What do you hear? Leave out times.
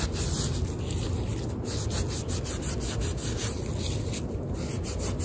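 Shop rag scrubbing the metal sealing surface of a tractor PTO bearing cover: a steady scratchy rubbing of cloth on metal as the old sealant is wiped off before resealing.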